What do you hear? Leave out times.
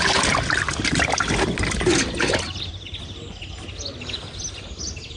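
Water poured from a jug splashing and trickling over raw lamb meat in a metal basin, with wet slapping as hands rub and rinse the meat.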